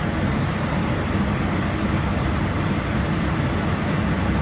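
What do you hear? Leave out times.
Steady rumble of airflow and engine noise inside an aircraft's cockpit in flight, heaviest in the low range.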